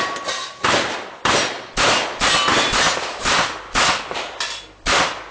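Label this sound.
revolver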